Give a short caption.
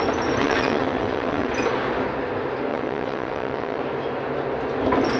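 Cabin noise inside a moving Mercedes-Benz Citaro O530 FL city bus: a steady engine and road drone with interior fittings rattling and clinking.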